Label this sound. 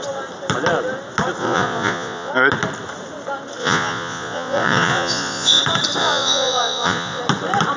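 basketball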